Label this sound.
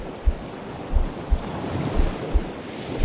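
heartbeat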